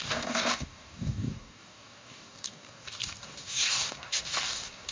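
Wet mud and water splashing and dripping as handfuls of muddy sand are scooped and dropped into a shallow puddle, with squelching steps of rubber boots in the water. It comes as a few separate splashes, about half a second in, around three and a half seconds in and near the end.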